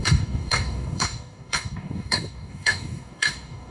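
Hammer driving a steel mooring pin into the ground: about eight even metal-on-metal strikes, roughly two a second, each with a short ring.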